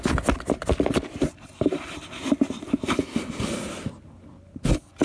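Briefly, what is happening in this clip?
A cat biting and rubbing at the torn hole of a cardboard box right against the microphone: cardboard scraping and crackling with many sharp clicks.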